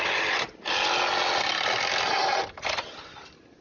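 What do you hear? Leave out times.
Construction tool work on wooden formwork.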